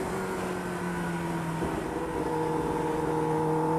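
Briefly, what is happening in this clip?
Kawasaki ZX-10R's inline-four engine running under way, its note climbing and falling with the throttle several times over.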